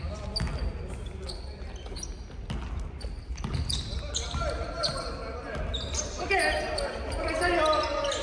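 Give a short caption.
A basketball game in a large gym: the ball bouncing on the hardwood court and players calling out to each other, the voices carrying in the big hall.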